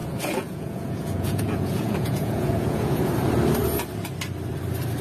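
A motor vehicle passing close by in the street, its steady engine and tyre noise building and then dropping away about four seconds in, over scattered clicks and rustling from the stall.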